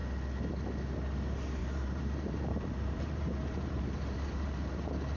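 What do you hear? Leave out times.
Steady low drone of a vehicle driving at cruising speed on a paved highway, with road and wind noise and a faint constant high tone.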